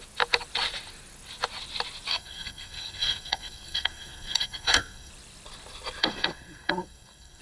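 Camera handling noise: scattered light clicks and taps, with one sharp click about four and a half seconds in and a short cluster of knocks a little later.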